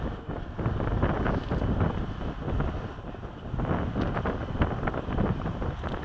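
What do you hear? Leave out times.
A diesel railcar idling in the distance, heard as a steady low hum, under irregular outdoor noise.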